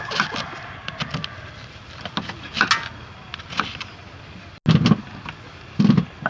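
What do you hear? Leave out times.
Kitchen knife slicing through soft soursop flesh and knocking on a wooden chopping board: scattered sharp taps and clicks with a few duller thumps. The sound drops out abruptly a few times.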